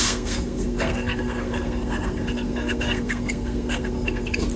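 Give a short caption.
Soft-core Faber-Castell Black Edition coloured pencil rubbing on paper in small circular blending strokes. The scratching is faint and comes in short runs with pauses, over a steady low hum.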